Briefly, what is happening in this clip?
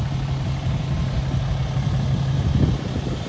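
2012 Ram 3500's Cummins 6.7-litre inline-six turbodiesel idling steadily, with a few brief swells in level.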